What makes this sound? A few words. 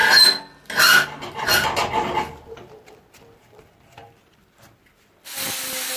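file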